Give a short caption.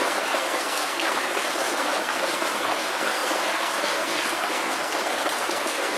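Steady rain falling: a dense, even hiss of many drops at a constant level.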